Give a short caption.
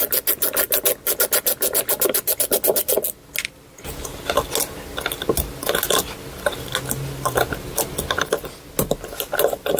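Screwdriver work on small screws in a power mixer's handle switch and wiring: long runs of fast, even clicks and scraping, broken by short pauses.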